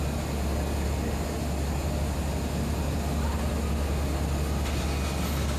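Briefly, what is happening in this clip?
Steady low rumble and hiss with a faint hum, from the running aerial cable car line and its station machinery.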